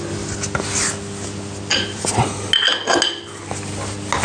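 Steel spanner clinking against the clamping bolts of an Abene VHF-3 milling head as they are loosened: a few sharp metallic clicks and knocks in small clusters, about two, three and four seconds in.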